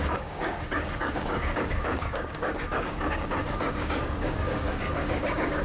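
Siberian husky panting: quick, even breaths, several a second.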